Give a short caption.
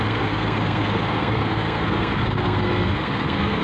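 Diesel engines of a wheeled Hitachi excavator and a red farm tractor running steadily as the excavator loads earth into the tractor's trolley, with a steady low hum and a few light knocks.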